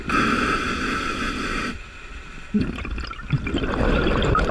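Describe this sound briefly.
Scuba diver breathing through a regulator underwater.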